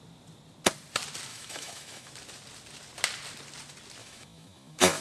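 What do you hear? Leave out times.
Bow shot at a doe: sharp snaps.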